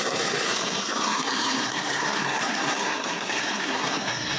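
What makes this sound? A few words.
engine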